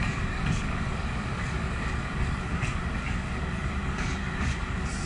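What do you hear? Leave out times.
Diesel locomotive hauling a short work train past, with a steady low rumble and wheels clicking over the rail joints, slowly fading as the train moves away.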